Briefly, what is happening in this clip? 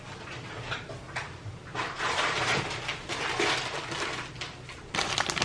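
Rummaging in a wicker storage basket and handling foil food pouches.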